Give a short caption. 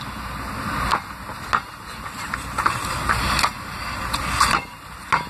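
Basketball being dribbled on asphalt: about a dozen sharp bounces at uneven intervals, a couple of them in quick pairs.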